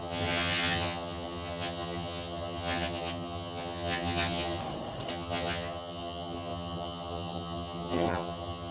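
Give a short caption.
Bag of seafood-boil seasoning being torn open and crinkled.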